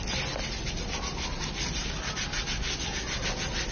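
A hand rubbing aloe vera gel into short hair and scalp close to the microphone: a faint, steady, rapid rubbing.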